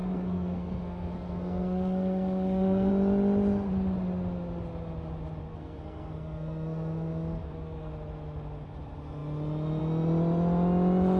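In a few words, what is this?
motorcycle engine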